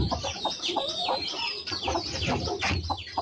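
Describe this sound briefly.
Newly hatched chicks peeping rapidly and continuously, with a broody Aseel hen clucking low beneath them.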